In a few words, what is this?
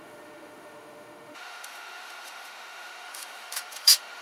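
paint roller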